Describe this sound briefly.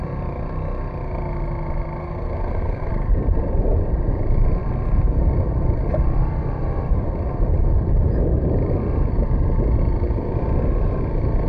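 Dirt bike engine running at low speed under load, its pitch rising and falling, over a dense rushing of water churned and splashed by the wheels as the bike wades a shallow river.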